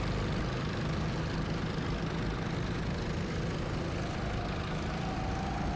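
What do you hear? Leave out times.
Go-kart engine heard from on board, running continuously as the kart pulls away and laps the track.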